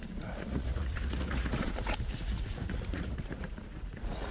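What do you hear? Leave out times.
Polygon D6 mountain bike riding over a dirt trail: a steady low wind rumble on the microphone, with many small clicks and rattles from the bike and tyres on the ground, and a few short rushing swells.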